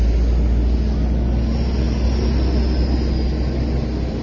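Car engine idling close by: a steady low rumble that eases slightly near the end.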